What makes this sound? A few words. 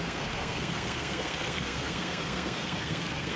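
stream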